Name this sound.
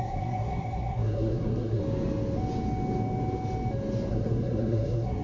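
level crossing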